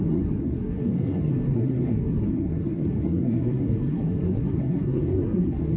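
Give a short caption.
Steady low roar of a Boeing 737-800 in flight, its CFM56-7B engines and the airflow heard inside the passenger cabin.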